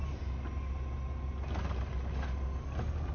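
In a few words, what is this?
garbage truck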